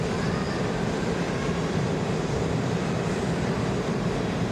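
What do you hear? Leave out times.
New York City Subway stainless-steel train running along the platform of an underground station: a loud, steady rumble and rail noise of the cars moving past.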